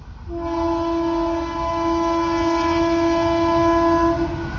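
Horn of an Indian Railways WAP-4 electric locomotive on an approaching express, sounding one long, steady note that starts about half a second in and grows louder, with a short dip near the end.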